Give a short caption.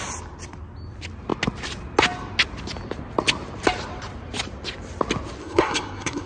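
Tennis volley rally.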